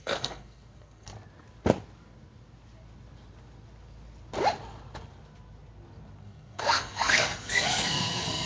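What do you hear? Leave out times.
Brushless electric motor and drivetrain of a Hobao Hyper ST Pro 1/8 RC stadium truck whining in bursts of throttle, the pitch sweeping up as it speeds over grass, with a few short blips in between.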